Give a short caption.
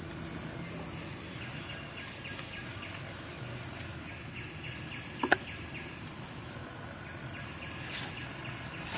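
Forest insect chorus: a steady high-pitched drone with faint rapid chirping.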